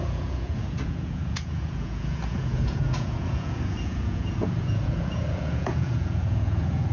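Steady low motor rumble, like nearby engine traffic, with about four sharp clicks scattered through it.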